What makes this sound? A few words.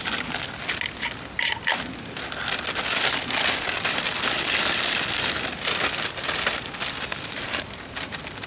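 plastic bag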